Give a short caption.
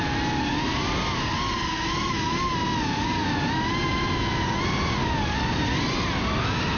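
GEPRC Cinelog FPV drone's brushless motors and propellers whining, the pitch wavering up and down as the throttle changes, over a steady rush of wind and prop wash.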